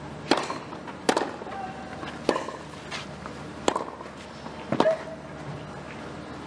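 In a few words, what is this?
tennis rally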